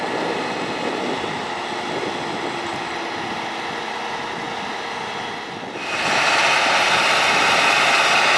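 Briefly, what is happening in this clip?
John Deere 8RT-series tracked tractor running steadily under load as it pulls a cultivator through the soil, a continuous engine drone.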